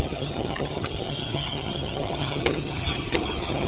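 Wind buffeting the microphone with a steady low rumble, with a few light clicks in the middle.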